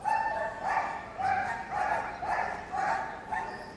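Young police dogs barking over and over, about two short barks a second, during bite-pillow play training.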